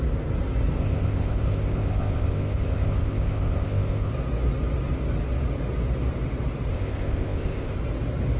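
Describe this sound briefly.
Inside a WMATA 7000-series Metro railcar at a station: a steady low rumble from the car's running equipment and ventilation.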